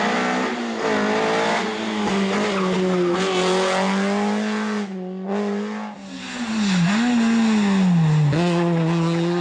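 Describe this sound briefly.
Rally cars driven hard, engines revving high, their pitch falling and climbing again through gear changes.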